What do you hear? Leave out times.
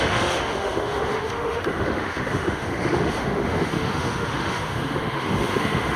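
Jet engine of a Saab Viggen flying past at a distance.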